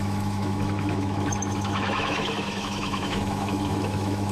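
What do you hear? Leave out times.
Bench drill press running with a steady motor hum while its bit is fed down into a metal bar to drill a Tommy bar hole.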